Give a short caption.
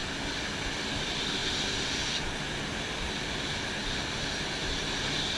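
Handheld Wagner spray gun hissing as it sprays coating onto an alloy wheel. The hiss starts and stops as the trigger is worked.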